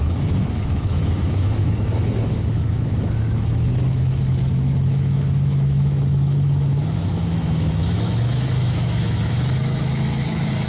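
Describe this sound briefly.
Lifted mud-bog pickup's engine working through a mud pit. It runs at low revs that creep upward.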